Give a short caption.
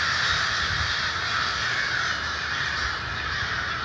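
A large flock of crows cawing all at once, the many overlapping calls merging into a continuous loud din.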